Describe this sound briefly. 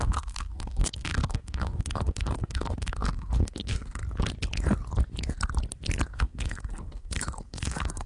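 Wet mouth sounds made right on a Tascam DR-40X recorder's X/Y microphone capsules: lips and tongue licking and nibbling at the mics in a fast, dense run of wet clicks, smacks and pops.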